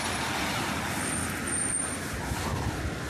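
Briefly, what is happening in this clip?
Steady city street traffic noise.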